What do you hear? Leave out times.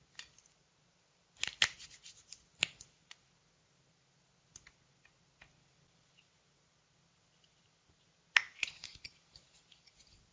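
Close-up ASMR handling sounds over a glass baking dish: several separate bursts of crisp clicking, rattling and crackling as small plastic beads and other items are set into the dish.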